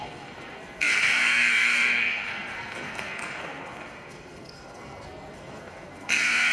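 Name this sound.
buzzer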